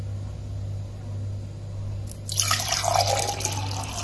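Cold water poured into an empty stainless steel tumbler. The splashing against the metal starts about halfway through, over a steady low hum.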